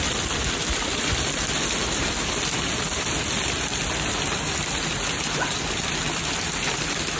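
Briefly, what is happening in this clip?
A heavy shower of small snow pellets falling on a deck, fence and yard: a steady dense hiss of countless tiny impacts that eases slightly over time.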